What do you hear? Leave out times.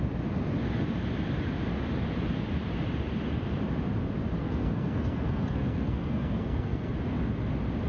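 Tokaido Shinkansen train running at speed, a steady, dense rumble heard from inside the passenger car while it runs through a tunnel.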